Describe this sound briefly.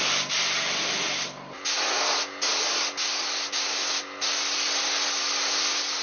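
Gravity-feed air spray gun with a 1.7 mm nozzle spraying glossy white acrylic paint: a loud, steady hiss of compressed air broken by several short pauses as the trigger is let go and pulled again. A steady hum runs underneath.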